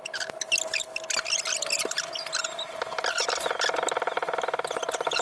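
Nitrile-gloved hands rubbing oil into a maple board, the gloves squeaking and chirping against the wood. About halfway through the rubbing turns into a rapid, stuttering squeak.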